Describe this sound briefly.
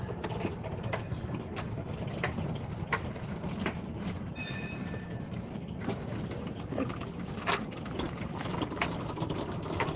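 A row of hand-turned Tibetan prayer wheels being spun one after another, each knocking and rattling on its spindle.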